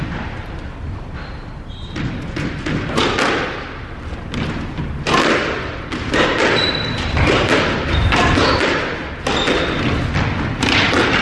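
Squash rally: a string of sharp hits as the ball is struck by rackets and smacks the walls, echoing in the court, with a few brief sneaker squeaks on the wooden floor.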